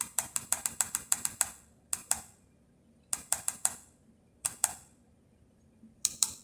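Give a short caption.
Plastic push-buttons on a Continental CD5408 car radio's front panel clicking as they are pressed, one at a time and in quick runs, to key in the radio's four-digit security code.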